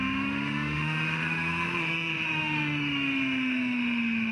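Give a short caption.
Onboard sound of a YCF 125cc four-stroke single-cylinder pit bike engine running hard on track, its pitch climbing steadily under throttle and dropping back several times as the rider shifts or backs off for corners.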